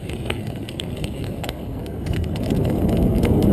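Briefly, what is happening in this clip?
Bicycle riding over a gravel track: a rough low rumble with fine rapid clicks from the tyres on loose stones and wind on the microphone.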